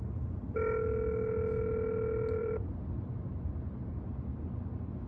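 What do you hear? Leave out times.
Phone-style ringback tone from a door intercom call box, the call ringing out.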